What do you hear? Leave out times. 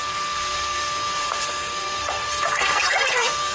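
Anycubic Photon resin 3D printer starting a print: a steady high-pitched whine.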